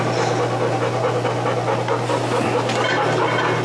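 A dog panting softly, over a steady low hum.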